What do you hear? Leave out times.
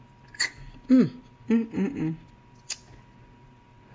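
Close-miked eating sounds: scattered sharp clicks and cracks as cooked Dungeness crab shell is pulled apart and dipped in butter sauce, with chewing.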